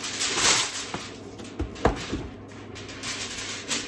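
Aluminium foil being pulled from its box and handled, crinkling and rustling in irregular bursts, with a sharp click about halfway through.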